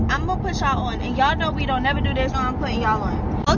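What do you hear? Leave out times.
People talking inside a moving car, over the steady low rumble of the cabin on the road.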